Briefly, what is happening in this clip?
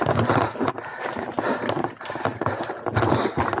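Hardtail mountain bike clattering down a rocky trail: tyres knocking over rocks and roots, with the chain and frame rattling in a dense, irregular run of knocks.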